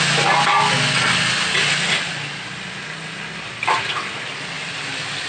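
Raw chicken pieces frying in oil in a steel wok, a steady sizzle, with a metal ladle scraping and stirring through them. The scrape is loudest about half a second in, and there are a few short clicks later.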